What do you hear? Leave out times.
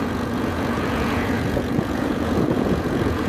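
Steady wind and tyre noise from a road bicycle, picked up by a handlebar-mounted camera.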